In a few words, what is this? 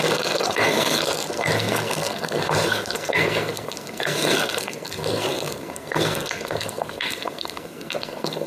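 simmering curry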